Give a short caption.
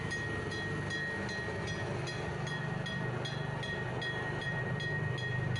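A small tourist train's engine running steadily as the open carriage rolls along, a constant low drone.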